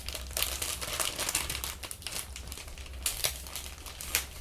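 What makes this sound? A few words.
plastic wrapping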